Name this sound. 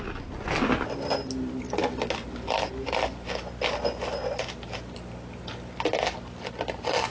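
chip crunching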